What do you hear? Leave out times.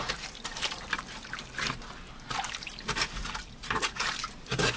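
Water trickling and dripping in a wet privy dig pit.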